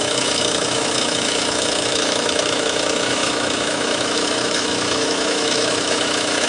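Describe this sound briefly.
GF Mars twin-cylinder model steam engine running steadily on steam, going really well.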